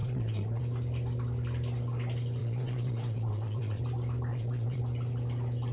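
A steady low hum with a few fainter, higher steady tones above it, unchanging in level; no other sound stands out.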